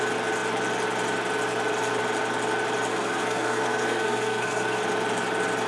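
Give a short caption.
Movie projector running as the old silent film is played: a steady mechanical whir with a constant hum and a higher whine.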